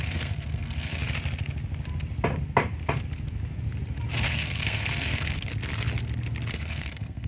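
Crinkling and scraping handling noise, with a few sharp knocks about two and a half seconds in, over a steady low rumble.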